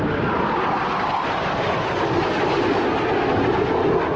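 Blue Angels F/A-18 Hornet's twin General Electric F404 jet engines blasting past, a loud, steady rush of jet noise with a whine that drops in pitch during the first second as the jet goes by.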